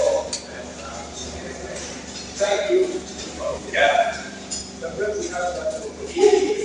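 Indistinct voices talking in short phrases, with no clear words, over a low steady hum.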